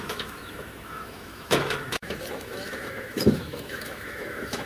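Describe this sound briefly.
Scattered knocks, clanks and clicks of metal as solar panels and their mounting clamps are handled and fitted on a corrugated metal roof.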